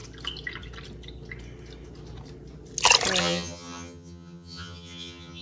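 Broth in a Dutch oven of sausage soup heating on the stove, giving faint scattered pops and drips as it bubbles. A short, louder sound comes about two and a half seconds in.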